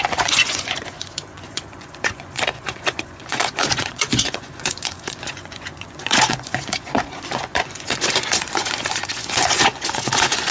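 A sealed trading-card box and its plastic wrap being handled and torn open by hand: irregular crackling and rustling with a few sharp clicks.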